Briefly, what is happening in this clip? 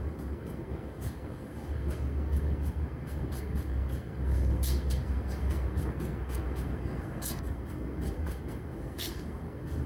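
Bristle brush scrubbing and dabbing across a carved gilded wooden frame: a quick run of faint, scratchy strokes.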